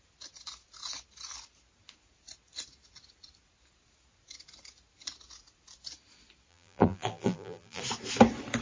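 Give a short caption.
Hands working on a cordless drill's motor housing.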